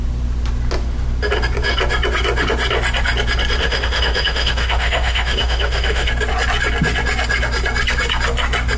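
Knife blade scraping the burnt composition off a freshly soldered self-soldering-sleeve wire splice, in rapid, even back-and-forth strokes that start about one and a half seconds in.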